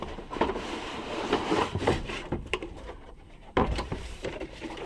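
Cardboard box being opened and a cardboard packing tray slid out of it, rustling and scraping, with a thump about four seconds in as the tray is set down on the table.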